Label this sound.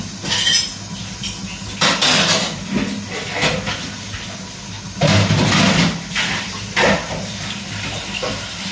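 dishes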